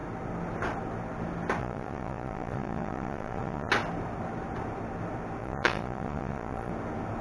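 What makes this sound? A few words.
tripod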